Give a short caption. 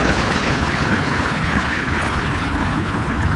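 Steady rumbling background noise, even in level throughout.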